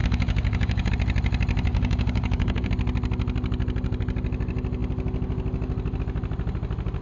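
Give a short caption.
Hanomag R16 tractor's diesel engine running steadily under load while pulling a trailed plough, heard close up from the driver's seat.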